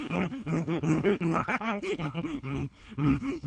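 A man laughing loudly in quick repeated bursts, with a brief pause about three seconds in.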